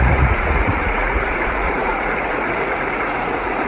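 Steady rush of flowing river water. A low, uneven rumble in the first second fades away.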